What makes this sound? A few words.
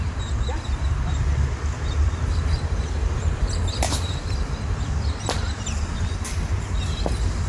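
cricket bat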